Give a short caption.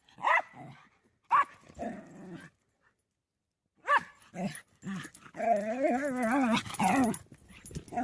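Dogs barking and growling as they play: short sharp barks scattered through, and longer wavering growls.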